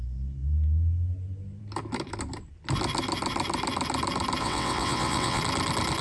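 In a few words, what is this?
Stirling engine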